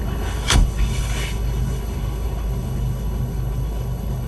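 Glove box lid of a Range Rover Evoque shut with a single sharp knock, a little under a second in, followed by a brief hiss. A steady low hum runs underneath.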